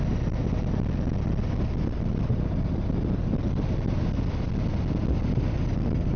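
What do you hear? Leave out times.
Motorcycle riding with wind rushing over the microphone.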